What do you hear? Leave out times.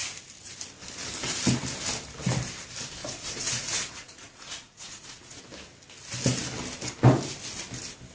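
Bengal kittens scrabbling and pouncing at a feather wand toy, with claws on a sisal scratching post: irregular bursts of rustling and scratching with short pauses between.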